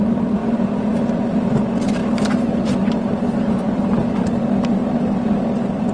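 A paper instruction booklet's page is turned, a short rustle a little over one and a half seconds in. A few light clicks of small plastic Lego pieces being picked from a loose pile follow. A steady low hum runs underneath.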